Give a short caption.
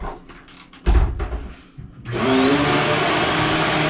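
An upright vacuum cleaner is knocked and set down a few times.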